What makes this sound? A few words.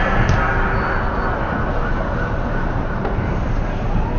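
ambient noise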